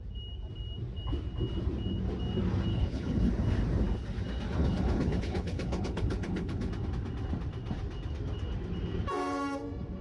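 Pacific National NR class diesel-electric locomotive running as it passes close by, then the AK track-recording cars rolling past behind it. There is a short horn blast near the end, and a level-crossing warning beeps steadily throughout.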